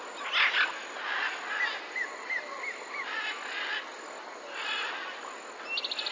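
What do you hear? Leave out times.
Several wild birds calling over a steady background hiss.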